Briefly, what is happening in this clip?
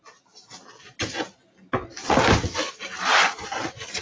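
Paper pages of a hardcover picture book being handled and turned close to the microphone.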